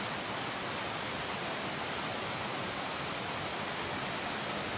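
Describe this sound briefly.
A 100-foot waterfall pouring: a loud, steady, unbroken rush of falling water.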